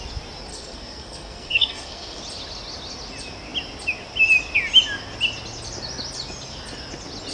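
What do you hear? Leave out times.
Forest birdsong ambience from a stock sound library.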